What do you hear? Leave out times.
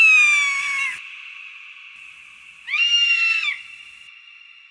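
Three high, drawn-out animal calls.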